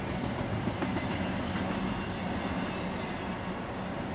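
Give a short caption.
Double-stack intermodal well cars of a BNSF freight train rolling past: a steady rumble of steel wheels on rail, with occasional clicks.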